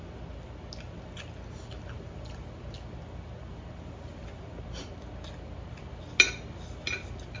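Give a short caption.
Metal spoon clinking and scraping on a ceramic plate while eating.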